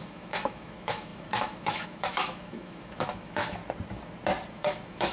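Plastic spoon knocking and scraping on a stainless steel tray as chopped vegetables are pushed off it onto a plate: sharp, irregular clicks, about three a second.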